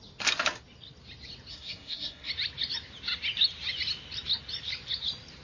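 Small birds chirping, many short high chirps in quick succession, starting about a second in. A brief rattle comes just before, under half a second in.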